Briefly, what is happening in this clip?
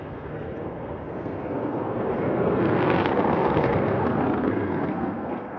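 Belgian F-16's Pratt & Whitney F100 turbofan running with the afterburner lit as the jet passes and climbs, a loud, steady jet roar.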